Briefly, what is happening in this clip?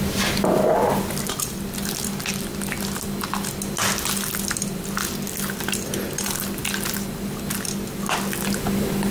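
Raw pork pieces squelching and clicking as they are turned over in char siu sauce in a stainless steel bowl.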